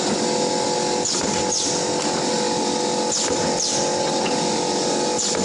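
YX400 wire-cut cookie depositing machine running: a steady motor hum with a repeating cycle about every two seconds, each cycle a pair of quick falling swishes as the head deposits and cuts the dough.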